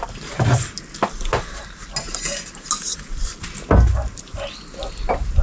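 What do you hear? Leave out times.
Spoons clinking and scraping against plates and bowls in irregular small clicks.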